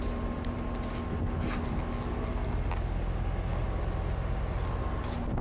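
York Affinity Series 3S heat pumps running in cooling mode: a steady hum from the compressor and condenser fan, with a few thin steady tones. Near the end a loud rush of air on the microphone cuts in.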